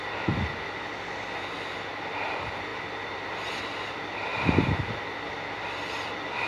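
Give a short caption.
Spirit box radio sweep.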